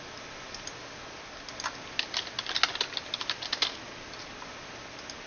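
Computer keyboard typing: a quick, faint run of about fifteen keystrokes, starting about two seconds in and stopping about four seconds in, as a username and password are entered.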